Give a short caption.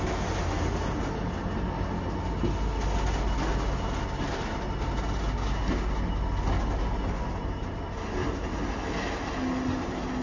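Long freight train of loaded open ballast wagons rolling past, a steady heavy rumble of wheels on rail.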